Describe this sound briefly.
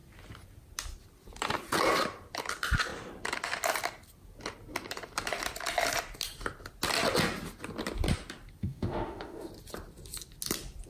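Plastic felt-tip markers and their jar being handled.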